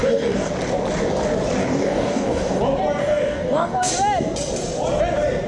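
Indistinct chatter of several people's voices, with a louder voice calling out about three and a half seconds in.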